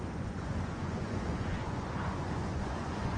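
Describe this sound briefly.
Wind buffeting the microphone of a downed drone's camera lying in the grass.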